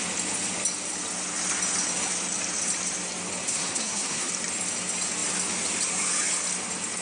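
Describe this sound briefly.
Industrial vacuum loader's suction hose sucking up gravel and dirt: a steady rush of air with stones clinking and rattling as they are drawn up the hose, over a steady low hum.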